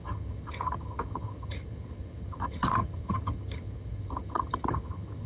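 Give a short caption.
Scattered light clicks and taps of a TopB mechanical fidget being handled and opened up to get at its ball-spring detents.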